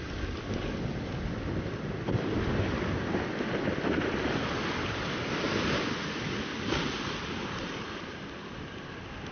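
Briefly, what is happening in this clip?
Surf washing onto a sandy beach, with wind buffeting the microphone.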